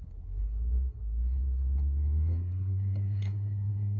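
An engine running at low speed, heard from inside the cab. Its steady low hum steps up in pitch and gets louder about half a second in and again about two and a half seconds in, as the revs rise.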